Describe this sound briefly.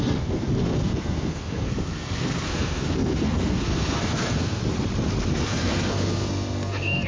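Small waves washing and breaking over a pebbly shoreline, with wind buffeting the microphone in a steady low rumble.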